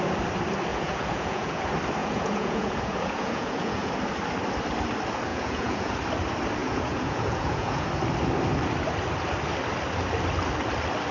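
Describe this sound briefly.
Shallow creek water flowing and trickling over rocks, a steady rushing hiss.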